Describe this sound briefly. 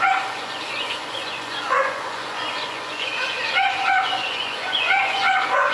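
Dogs barking repeatedly, in irregular runs of two or three short barks with pauses between.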